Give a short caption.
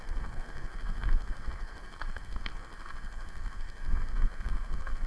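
Wind buffeting and road rumble on a bicycle-mounted camera riding over wet pavement, with a few sharp clicks and rattles from the bike or mount.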